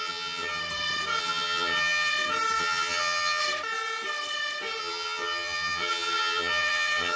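Fire engine's two-tone siren alternating between a high and a low note. The truck's engine runs low underneath during the first half.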